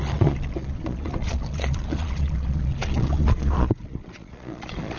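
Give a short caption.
Small fishing boat's engine running with a steady low rumble while a longline is being set, with scattered knocks and wind on the microphone.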